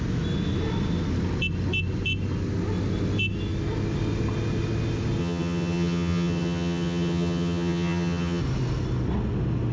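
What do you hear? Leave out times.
Motorcycle engines running steadily.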